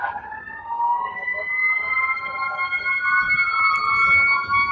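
Sirens of passing fire trucks, two or more wailing at once, their pitches slowly rising and falling across each other.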